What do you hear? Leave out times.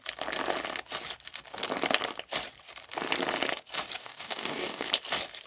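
Translucent-base crunchy slime with cube add-ins ('Potato Salad Cube') being squeezed and pressed by hand. It gives a dense, continuous crackling crunch with a couple of brief breaks.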